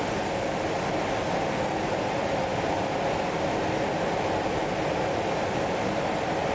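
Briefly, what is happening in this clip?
Compressed-air spray guns and spray-booth equipment running in a spray-chrome booth: a steady rushing noise with a low hum underneath, unchanging throughout.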